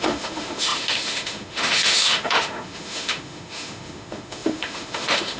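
Paper magazine pages rustling and flapping as they are handled and turned, in a few short crinkly swishes.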